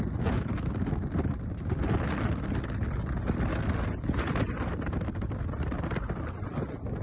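Wind buffeting the microphone: a loud, continuous low rumble with crackles throughout.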